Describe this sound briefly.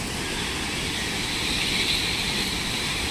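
Water released through a dam's sluice gate, rushing and churning into the basin below: a deep, steady rush with a hiss on top.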